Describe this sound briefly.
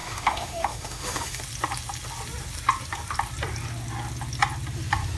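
Food frying in oil in a metal frying pan, with a faint sizzle, as wooden chopsticks stir it, tapping and scraping against the pan now and then.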